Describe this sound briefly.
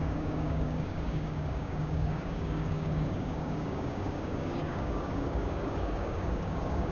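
Airbus A350 airliner flying overhead on approach.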